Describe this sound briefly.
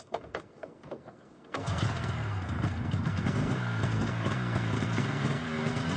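A vintage snowmobile's two-stroke engine being pull-started.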